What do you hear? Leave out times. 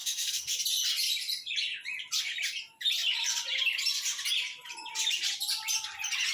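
A colony of budgerigars chattering and chirping in a dense, continuous warble.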